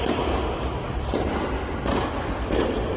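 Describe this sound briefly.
Tennis ball struck by a racket: sharp hits.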